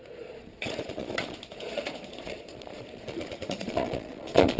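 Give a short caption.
Rustling and knocking of a player moving low through brush and along corrugated metal, clothing and gear scraping close to a helmet camera.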